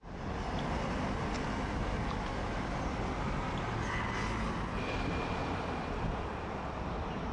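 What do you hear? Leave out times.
Steady outdoor traffic noise from an adjacent road.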